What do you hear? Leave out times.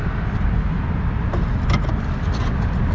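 Sharp clicks and knocks of tool work on a rooftop unit's relay mounting.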